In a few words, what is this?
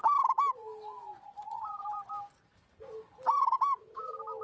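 zebra dove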